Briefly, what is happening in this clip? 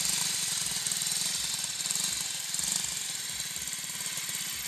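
Ducati Cucciolo 48cc single-cylinder four-stroke clip-on bicycle engine running at idle, its short stubby exhaust popping in a quick, even beat.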